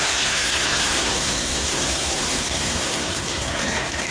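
Three whisked eggs poured into a hot frying pan, sizzling. The sizzle starts suddenly and is loudest in the first second, then eases to a steadier, quieter sizzle.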